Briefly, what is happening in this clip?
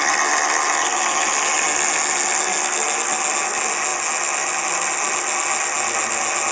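Miniature dynamo driving a scale model drill press through a flat belt.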